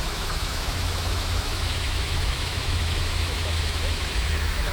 luxembourg, city park, fountains
Standing on a wooden bridge between two fountains. The sound of the water spraying and floating, nearby two old men feeding the ducks are talking, the ducks cackle two bicycles cross the wooden bridge.
international city scapes - topographic field recordings and social ambiences